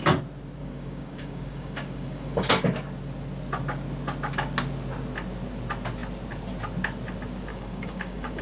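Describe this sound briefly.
Cab of an RBDe 560 'Domino' electric multiple unit at departure.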